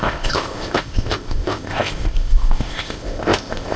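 Crunching and chewing of a mouthful of matcha-powdered frozen ice, picked up close on a clip-on microphone: an irregular run of sharp crunches, loudest a little past the middle.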